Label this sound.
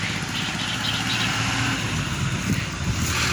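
engine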